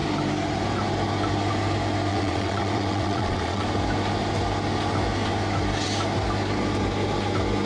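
Bathroom ventilation running loudly: a steady rushing noise over a constant low hum.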